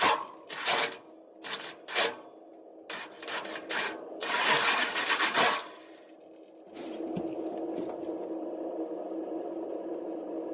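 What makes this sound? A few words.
starter motor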